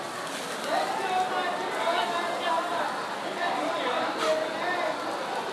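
People talking in a busy food hall: a continuous mix of overlapping voices and chatter.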